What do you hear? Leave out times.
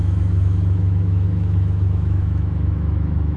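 Pickup truck engine running as the truck backs away and turns. The low engine note holds steady for most of the time.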